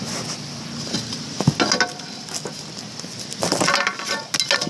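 Close handling noise: two bursts of rustling, clicking and clattering as a fishing net is worked against a white container, the first about two seconds in and a longer one near the end.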